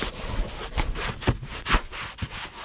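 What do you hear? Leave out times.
Irregular scraping and rubbing strokes of cleaning work against a car seat's plastic side trim and fabric, with a couple of dull bumps.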